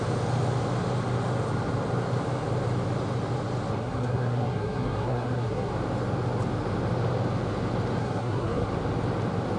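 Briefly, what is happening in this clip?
Low steady hum of a Bremen-class frigate's machinery as the ship passes close by under way, over an even hiss.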